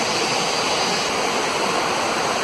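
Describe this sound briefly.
Steady rush of a waterfall, water splashing down over rocks into a pool.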